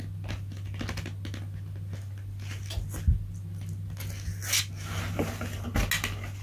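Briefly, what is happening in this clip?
A teething rough collie puppy gnawing a rawhide bone.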